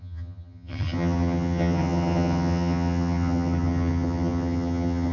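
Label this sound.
motorcycle engine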